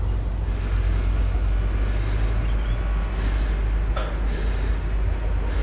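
A person breathing through the nose close to a microphone, soft airy breaths recurring about every second or so over a steady low hum.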